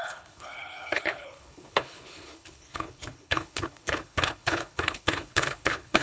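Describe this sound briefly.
Pestle pounding garlic and red chili in a clay mortar.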